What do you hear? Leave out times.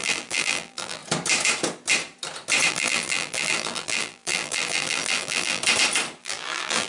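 1967 Facit TP2 manual typewriter being typed on: fast runs of sharp key strikes, broken by short pauses.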